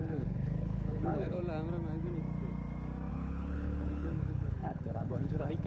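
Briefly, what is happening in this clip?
Small commuter motorcycle engine running steadily while being ridden.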